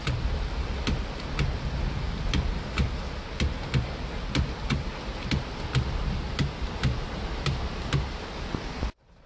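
A car's indicator flasher ticking steadily, about two ticks a second, over a low hum. The ticking stops abruptly near the end.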